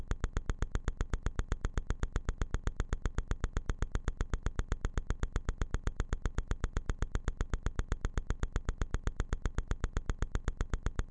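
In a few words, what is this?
clicking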